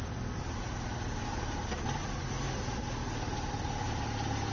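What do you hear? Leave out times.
BMW R 1200 C motorcycle's boxer-twin engine running at a steady cruise, mixed with steady wind rush and a steady mid-pitched tone.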